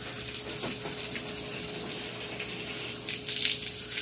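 A thin jet of water from a hose splashing onto a crocodile's head and back and the plastic tub floor: a steady spattering hiss, with a few louder splashes near the end and a faint steady hum underneath.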